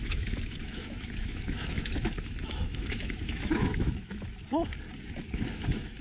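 Mountain bike descending a slippery dirt forest trail at speed: a steady rumble of tyres on the dirt with many small clicks and rattles from the bike. A short vocal sound comes about four to five seconds in.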